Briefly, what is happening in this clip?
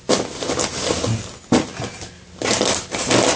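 Handling noise from a Hoover WindTunnel Supreme upright vacuum as its see-through plastic bag door is taken off: several bouts of rustling and plastic scraping.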